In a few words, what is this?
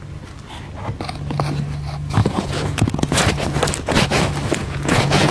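rustling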